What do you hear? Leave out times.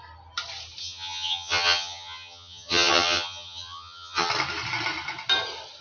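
Raw banana slices deep-frying in a kadhai of hot oil.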